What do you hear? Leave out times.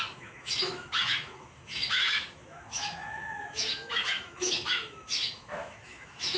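Sparrow chirping.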